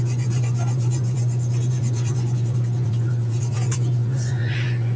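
Graphite from a wooden pencil held on its side scratching across paper in quick back-and-forth shading strokes, a steady fine rasp. A steady low hum runs underneath.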